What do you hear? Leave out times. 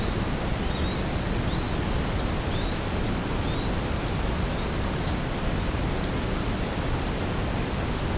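Loud, steady hiss with no change, covering everything.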